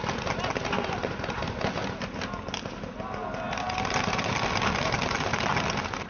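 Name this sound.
tracked vehicle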